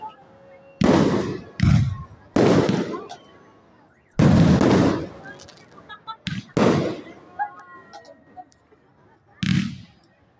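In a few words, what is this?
fireworks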